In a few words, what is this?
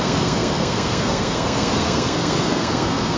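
surf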